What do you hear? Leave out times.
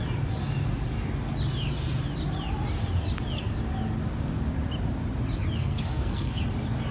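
Outdoor garden ambience: small birds chirping in frequent short, quick notes over a steady high-pitched hum and a low rumble.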